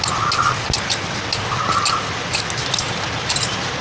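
Bangles on the wrist clicking and clinking irregularly, about a dozen sharp clicks, as a hand rubs ghee into flour in a plastic bowl for samosa dough, over a soft rustle of the flour.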